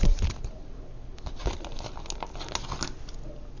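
A sticker being peeled off its backing and the sticker sheet crinkling as it is handled, heard as irregular crackles and small sharp clicks.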